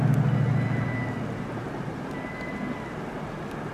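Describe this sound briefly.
Freight train on a viaduct heard from across the river.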